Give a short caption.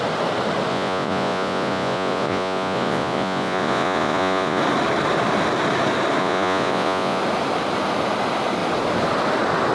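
Steady rushing of running water, with a few faint ticks.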